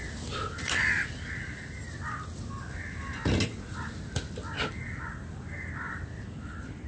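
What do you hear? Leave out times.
Sharp clinks and knocks of pipe fittings and hand tools being handled.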